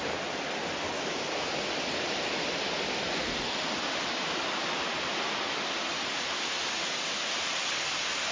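Steady, unbroken rush of running water.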